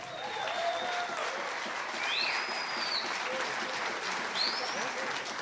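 Audience applauding steadily, with a few short high whistles over the clapping.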